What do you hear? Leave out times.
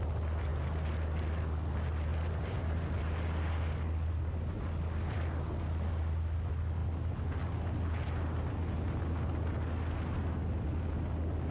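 Wind rushing over an outside-mounted camera microphone on a light airplane, with the piston engine and propeller droning underneath.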